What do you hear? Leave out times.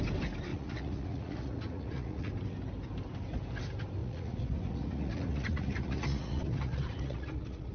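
Heavy truck's engine and road noise rumbling steadily, heard from inside the cab.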